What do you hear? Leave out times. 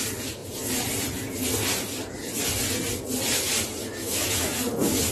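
Paint roller spreading thick textured paint (Asian Paints Royal Play) across a wall.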